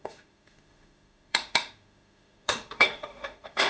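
A ceramic plate and a wooden spoon knocking against an aluminium pressure-cooker pot as ground spices are tapped in: two sharp clinks about one and a half seconds in, then a rattling run of knocks with a brief metallic ring in the last second and a half.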